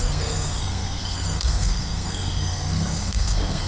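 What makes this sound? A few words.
computer clicks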